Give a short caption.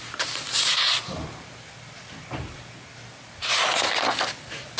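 Paper pages of a ring binder being turned and handled.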